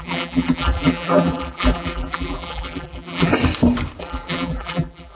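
Wooden block being worked by hand into a cut-out in a plasterboard wall: scattered light knocks and rubbing of wood against plasterboard.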